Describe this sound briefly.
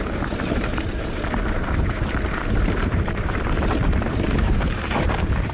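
Mountain bike ridden over a dirt and gravel trail: tyre rumble and rattling of the bike, with a low wind rush on the microphone.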